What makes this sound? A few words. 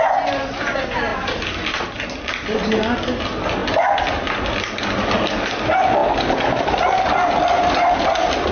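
horn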